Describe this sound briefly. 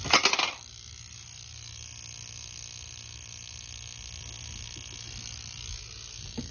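Scattered knocks and rattles of hands handling metal parts at a gas boiler's valve and burner assembly.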